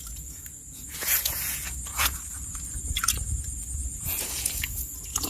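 A hand and forearm pushing into a narrow hole of wet mud and soil, giving irregular soft squelches and small crunching crackles as it gropes around.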